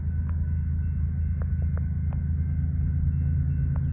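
Low, steady rumble of an approaching Union Pacific freight train's diesel locomotives, growing slowly louder.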